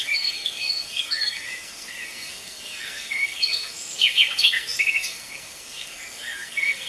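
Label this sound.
bird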